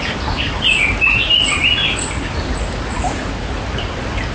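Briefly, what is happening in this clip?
Small songbirds singing faintly.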